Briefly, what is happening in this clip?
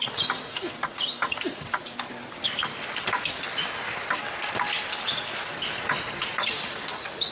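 Table tennis rally.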